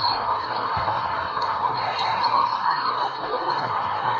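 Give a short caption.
Echoing hall ambience of many volleyball games: a steady wash of crowd chatter and voices, with a few dull thuds of volleyballs being hit and bouncing on the court.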